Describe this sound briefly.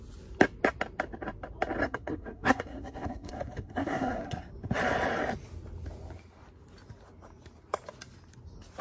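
Handling noise from a phone being fitted and adjusted in a small phone stand: irregular plastic clicks, scrapes and rustling close to the microphone.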